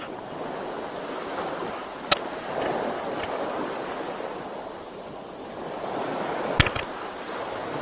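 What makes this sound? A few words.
sea waves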